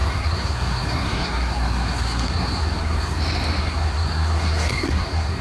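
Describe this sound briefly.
Kittens scrambling at a slice of pizza in a paper towel on a wooden deck.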